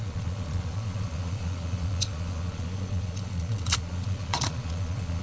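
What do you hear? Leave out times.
Trane 80% gas furnace running with its burners lit: a steady low rumble.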